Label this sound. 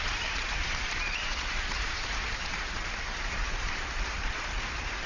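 applause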